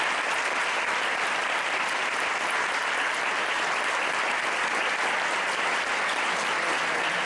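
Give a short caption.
Audience applauding, a dense, steady clapping that starts suddenly and keeps up loudly.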